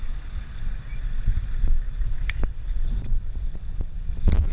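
Wind buffeting the camera microphone, a loud, gusting low rumble, with a few sharp knocks, the loudest near the end.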